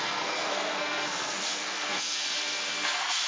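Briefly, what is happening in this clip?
Automatic forging line with robot and presses running.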